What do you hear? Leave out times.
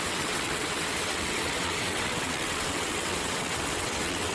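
Small mountain stream rushing over rocks in little cascades.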